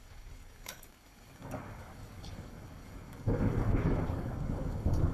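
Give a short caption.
Thunderstorm: steady rain.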